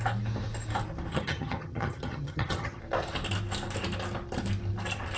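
Small metallic clicks and light rattling as a washing machine's transport bolt and its spacer are turned and worked out of the back panel by hand, with one sharper click about two and a half seconds in.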